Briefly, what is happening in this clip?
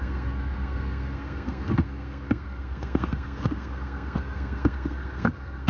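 A 2008 Ford Expedition's 5.4-litre V8 idling steadily with a low hum.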